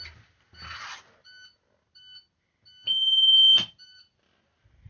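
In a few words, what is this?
bus alarm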